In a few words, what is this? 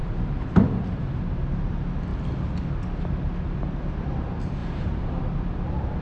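forklift engine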